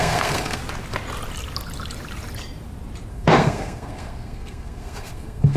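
Liquid poured from a large glass bottle into a faceted drinking glass for about three seconds, followed by a sharp knock on the wooden table about three and a half seconds in and a lighter knock near the end.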